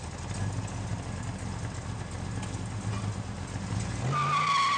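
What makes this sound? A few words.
car engine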